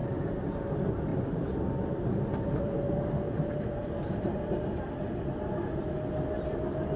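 Inside the carriage of a Singapore MRT train running between stations: a steady rumble of wheels and running gear. Over it sits a faint whine that creeps slightly upward in pitch.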